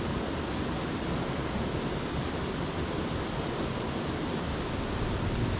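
Creek water rushing steadily, an even hiss.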